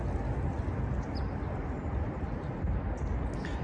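Steady outdoor background rumble and hiss, heaviest in the low end, with a single soft knock a little under three seconds in.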